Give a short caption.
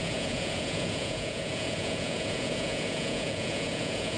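Aero L-39 Albatros jet trainer in flight, heard from inside the cockpit: a loud, steady rush of turbofan engine noise and airflow over the canopy, with a steady hum underneath.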